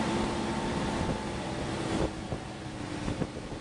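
Evinrude 150 outboard motor running steadily at speed while towing a water skier, with the wake rushing behind it and wind buffeting the microphone.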